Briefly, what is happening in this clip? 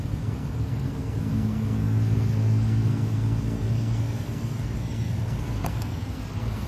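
Night-time city street traffic: motorbikes, tuk-tuks and cars running past on a wet road, with people's voices in the background.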